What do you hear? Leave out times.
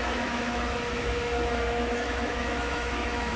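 Diesel engine of a concrete mixer pump, together with a wheel loader's diesel, running steadily at constant speed: an even engine hum whose pitch does not change.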